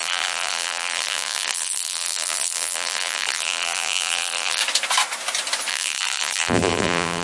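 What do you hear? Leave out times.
Small metal bolts and nuts clinking and rattling against a steel workbench as they are picked up and handled.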